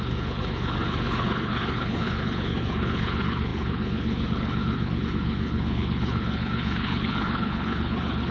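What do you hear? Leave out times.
BNSF diesel freight locomotives running steadily, a heavy continuous engine drone with no break.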